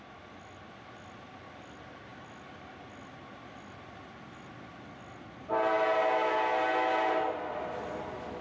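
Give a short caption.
CSX freight train locomotive sounding its air horn, a chord of several tones, in the grade-crossing pattern: long, long, short, long. Its rumble grows steadily as it approaches, and after the last blast the locomotives pass close by, diesel engines and steel wheels on the rails loud.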